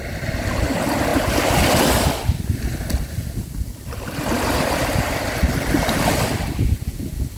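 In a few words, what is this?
ocean waves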